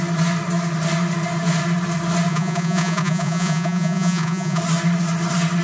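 Many large cowbells (Trychlen) swung in step by a marching procession, clanging in a regular beat about twice a second over a steady low drone.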